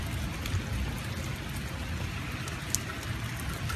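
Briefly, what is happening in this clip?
Steady rain falling on wet ground and gravel.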